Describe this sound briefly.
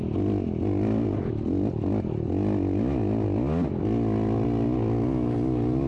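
Off-road vehicle engine running while driving across sand.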